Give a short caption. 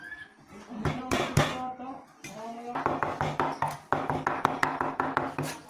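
Steel cleaver on a wooden chopping board: a few scattered sharp whacks as garlic cloves are crushed.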